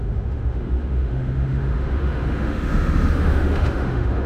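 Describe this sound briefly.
A car passing on the road.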